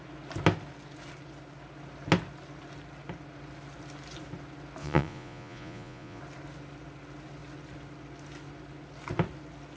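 A utensil knocking against a large cooking pot as collard greens are mixed in it: four sharp knocks at uneven spacing, over a steady low hum.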